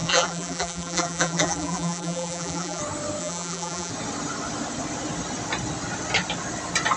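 JCB backhoe loader's diesel engine running steadily, with short sharp knocks and clicks scattered through it.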